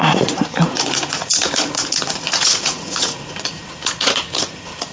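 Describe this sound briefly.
Clear plastic sleeve crinkling and crackling as a pen is worked out of it.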